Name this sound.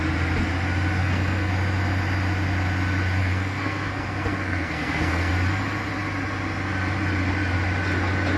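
piling rig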